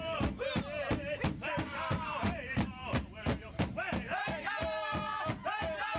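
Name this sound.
hand drum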